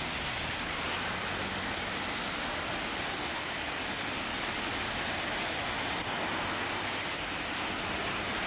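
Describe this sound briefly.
Steady city road traffic on a wet road: tyres hissing on wet tarmac, with car and bus engines running underneath.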